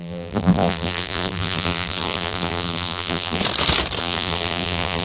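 Thin clear plastic bag crinkling and rustling as a new spinning reel wrapped in it is lifted out of its box and handled, in a busy stream of crackles from about a second in.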